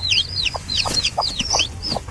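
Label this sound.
chick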